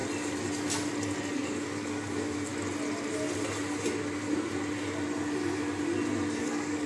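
Steady hum with a constant tone, under which a covered pan of chicken gravy simmers on a gas burner. A light clink of the steel lid comes about half a second in and again about three and a half seconds in.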